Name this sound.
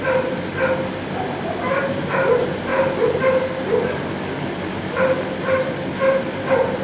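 dog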